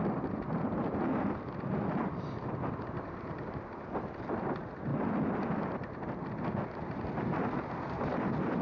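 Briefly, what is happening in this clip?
Wind buffeting the microphone of a rider on a moving electric scooter: a loud, gusting rumble that swells and dips throughout.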